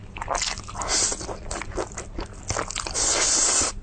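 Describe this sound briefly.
Close-miked eating sounds: wet chewing and lip-smacking with many small clicks, broken by a few long slurps of noodles.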